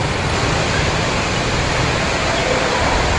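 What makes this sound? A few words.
badminton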